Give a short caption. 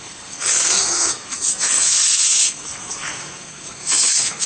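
Hobby knife blade drawn through cardstock along a steel ruler, making light scores and full cuts: a series of short scratchy strokes.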